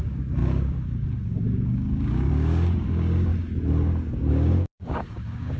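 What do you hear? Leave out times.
Mitsubishi Pajero's 5.0-litre engine revving hard again and again under load as the off-road vehicle claws up a steep muddy slope, its note rising and falling over and over.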